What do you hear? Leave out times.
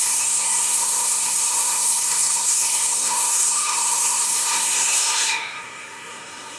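Table saw running and ripping wooden beams lengthwise.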